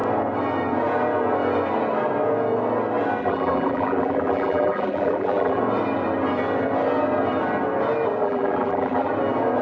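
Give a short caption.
Bells ringing, a steady stream of overlapping struck tones that keep sounding one into the next.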